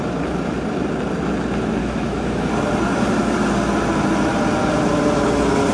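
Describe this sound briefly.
Military Land Rover Defender driving slowly on a gravel track, its engine running steadily with a low hum and the rumble of its tyres on the gravel.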